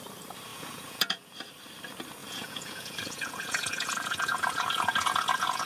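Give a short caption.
Water pouring from a vacuum bottle into a camping kettle.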